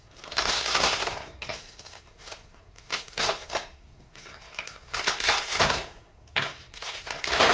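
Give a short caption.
Shattered glass and plastic layers of an LCD monitor panel crunching and crackling in about a dozen irregular bursts.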